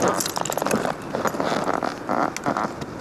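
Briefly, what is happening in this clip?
Metal climbing hardware clinking and clothing rustling as an aid climber works in a granite crack, with a few sharp single clicks.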